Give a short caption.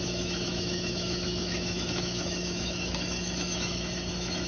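Multi-barrel drum sample coffee roaster running, a steady mechanical hum with a low drone that does not change.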